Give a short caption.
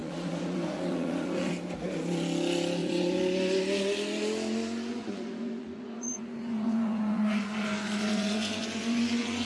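Racing car engine at full throttle on a hillclimb, its pitch rising and dropping as it changes gear.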